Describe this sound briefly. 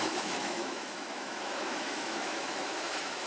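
Sea waves washing into a narrow gap between stone walls and up against stone steps, surging and splashing in a series of swells.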